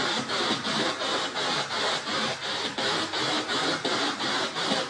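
P-SB7 Spirit Box radio sweeping rapidly through FM stations: a stream of radio static chopped into about four pulses a second, with brief snatches of broadcast sound breaking through the hiss.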